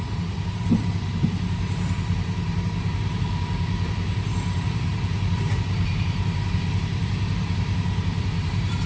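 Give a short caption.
Heavy diesel engine idling steadily.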